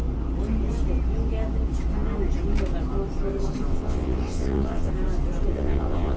Soundscapes > Urban
AMBTran UBahn Subway Wien Ambience Walla Conversation Trainsounds Vienna
subway ride in vienna, wagon full of people recorded with 2 x Clippy EM272 + Zoom F3
Trains, Subway, Walla, Vienna, Public